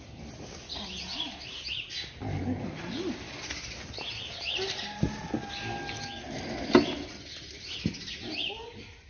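Rustling of a fabric blanket coat being strapped onto a goat, with a few sharp clicks, the loudest about six and a half seconds in. Small birds chirp repeatedly in the background.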